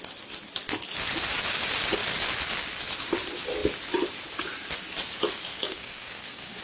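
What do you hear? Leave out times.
Chopped onions frying in hot oil in a pan, stirred with a spatula.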